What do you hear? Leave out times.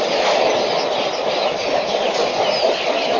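Many birds calling at once in quick, overlapping chirps and twitters over a steady rushing background noise.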